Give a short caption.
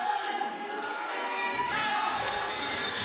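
Basketball game in play: a ball bouncing on the court and sneakers squeaking in short chirps, with players' and spectators' voices echoing around a large gym.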